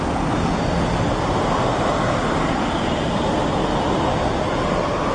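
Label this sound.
ambient noise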